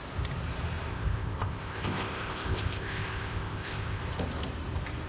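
Steady low rumble of background shop machinery, with a few faint clicks and taps as screws are worked out of a pickup truck's door frame.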